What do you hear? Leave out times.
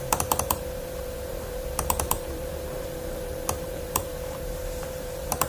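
Computer mouse and keyboard clicks, scattered singly and in short runs of two to four, over a faint steady hum.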